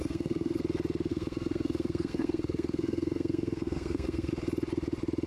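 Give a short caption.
Kawasaki KLX250SF single-cylinder four-stroke engine, fitted with a 330cc bore kit and a Muzzy exhaust, running under light throttle as the bike rides slowly over a rough dirt trail.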